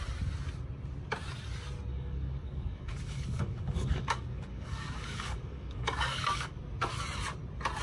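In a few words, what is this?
putty knife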